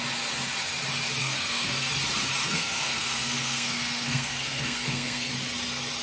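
Kato N gauge model trains running on the track: a steady hiss of wheels rolling on the rails, with a faint low motor hum that comes and goes.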